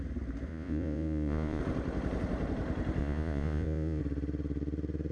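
2022 Kawasaki Ninja 400's parallel-twin engine running at low road speed. A louder, rougher stretch starts about a second in and settles to a steady, even note about four seconds in.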